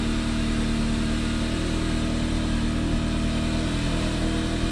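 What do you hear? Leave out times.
2011 Audi TT 2.0 TFSI turbocharged four-cylinder on a cold start.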